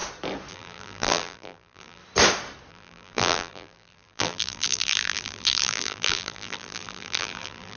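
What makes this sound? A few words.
centre punch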